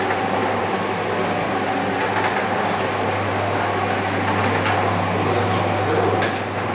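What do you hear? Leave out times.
A steady mechanical hum, like a motor or fan running.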